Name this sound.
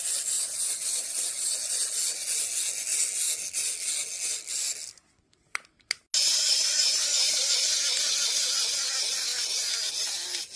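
toy motor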